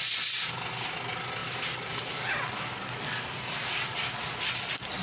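Steady mechanical drone of a running engine or motor, with a brief hiss right at the start.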